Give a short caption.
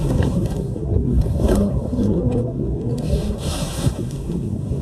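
Clothing rustling and gear scraping in irregular short bursts as hands work a tip-up and line at an ice-fishing hole, over a steady low hum.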